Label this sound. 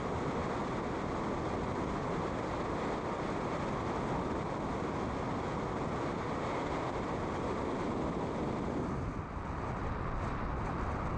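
wind noise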